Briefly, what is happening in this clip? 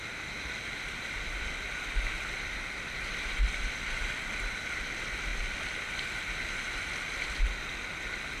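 Shallow, fast river running over rocks: a steady rush of water.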